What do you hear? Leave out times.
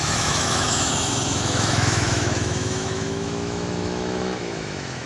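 Motor vehicles passing on the road, their engine hum sweeping down in pitch as each goes by.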